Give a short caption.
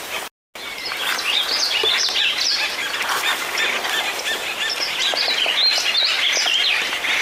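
Small birds chirping and twittering, many short high calls scattered throughout, over faint outdoor background noise.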